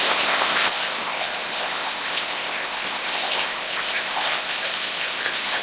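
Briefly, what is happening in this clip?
Water dripping heavily from hanging tree roots and a wet, fern-covered canyon wall onto a pebbly floor: a dense, steady patter that sounds like it's raining.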